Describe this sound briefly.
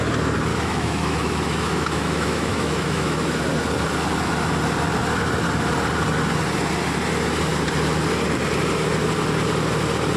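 A John Deere tractor's diesel engine running steadily under load as the tractor drives through a flooded, muddy paddy field.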